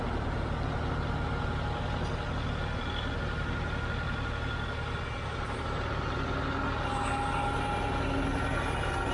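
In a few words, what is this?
tractor engine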